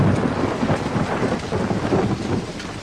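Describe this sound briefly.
Steady rain hiss.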